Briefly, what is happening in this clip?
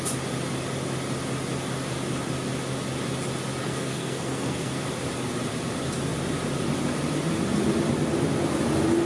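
Isuzu Erga city bus's V8 diesel engine heard from inside the cabin.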